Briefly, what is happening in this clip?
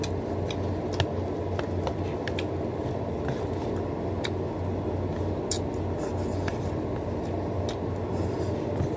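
A steady low hum with small scattered clicks and smacks of someone eating noodles with chopsticks.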